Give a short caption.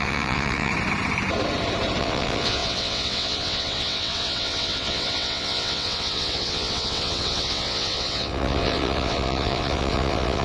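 Homemade engine-driven circular saw bench running steadily and ripping logs into timber, the engine and blade noise shifting in pitch abruptly a few times.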